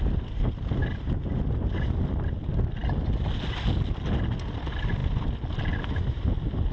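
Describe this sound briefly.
Wind rumbling on the microphone of a mountain bike speeding down a dirt and leaf trail. Tyres rolling on the trail surface are mixed in, along with frequent short rattles and knocks from the bike going over bumps.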